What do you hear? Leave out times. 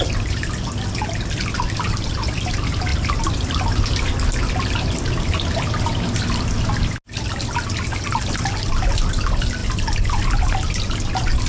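A steady patter of dripping, trickling water with scattered small ticks over a low hum.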